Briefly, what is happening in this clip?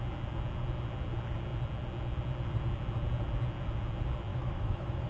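Steady low rumble of outdoor background noise with no distinct calls or knocks.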